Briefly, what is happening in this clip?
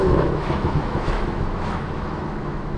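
BMW M2 (F87) with its 3.0-litre turbocharged N55 straight-six and an aftermarket Bob Williams exhaust, heard from the cabin with the windows down.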